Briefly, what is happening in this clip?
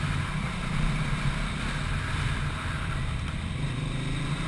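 Adventure motorcycle engine running as it is ridden along a dirt trail, its pitch rising and falling with the throttle, over a steady rushing noise.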